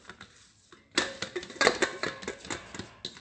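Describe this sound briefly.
Kitchen utensil noise.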